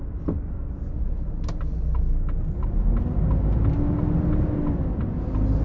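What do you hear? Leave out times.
Volvo FH460 truck's 13-litre straight-six diesel heard from inside the cab, running low and steady while the truck rolls to a stop and stands.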